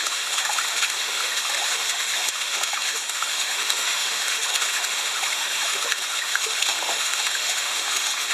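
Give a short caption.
Fresh water trickling and splashing steadily down a rock face.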